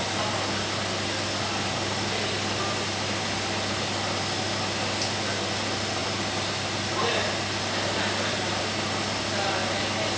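Steady low machine hum with a strong low tone, unchanging throughout. Faint voices come in briefly about seven seconds in.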